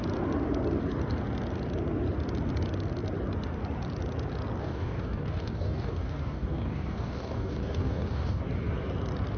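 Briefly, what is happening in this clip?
Steady outdoor traffic noise from a wide multi-lane road, with engines and tyres running continuously.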